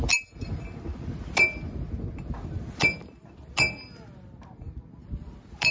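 A farrier's hammer striking metal on a donkey's hoof while fixing a shoe: five sharp, ringing clinks at uneven intervals.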